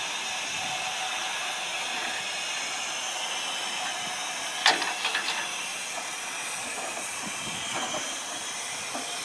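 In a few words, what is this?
compressed air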